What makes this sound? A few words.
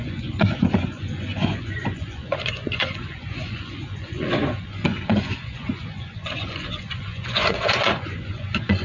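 knife handling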